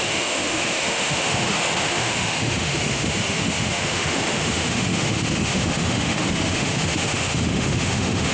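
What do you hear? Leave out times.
Small waves breaking and washing in shallow surf, with wind buffeting the microphone.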